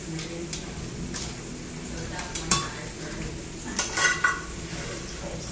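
Metal kitchen tongs clinking and scraping against a skillet and a glass blender jar as toasted dried guajillo and puya chiles are moved into the blender. There are a few sharp clinks, with a quick run of ringing clinks about four seconds in.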